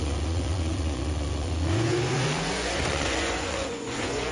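Small-tire drag cars, one a Fox-body Mustang, hold a steady high-rpm rumble at the starting line, then launch about one and a half seconds in. The engine pitch rises through the gears, then fades as the cars pull away down the track.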